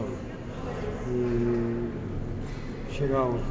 Tallinn, Oleviste kirik
foyer of Oleviste (Olai) church, man talking in russian, sounds of mass in the background